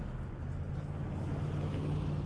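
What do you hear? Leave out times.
A box truck driving past on the road.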